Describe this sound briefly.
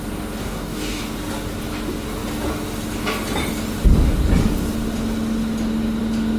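Hydraulic waste compactor running under load, a steady hum as its ram pushes mixed waste through the hopper.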